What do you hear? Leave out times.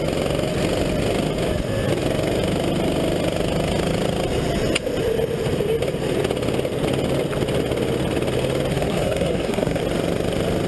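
Onboard sound of a Sodi RT8 rental go-kart's engine at racing speed, its pitch rising and falling repeatedly as the throttle is opened and lifted through the corners, over a steady rush of wind and tyre noise.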